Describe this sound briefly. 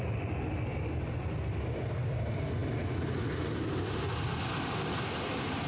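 Lockheed Martin F-35A Lightning II fighter jets taking off at full power, a loud continuous jet engine noise.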